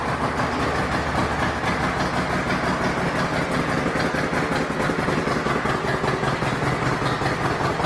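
2005 Harley-Davidson Road King Classic's Twin Cam 88 V-twin idling steadily through its aftermarket Python exhaust, a fast, even run of firing pulses.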